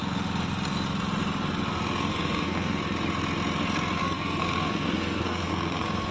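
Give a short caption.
Small engine running steadily at a constant speed, powering a boat's net hauler as it winds a fishing net in from the sea.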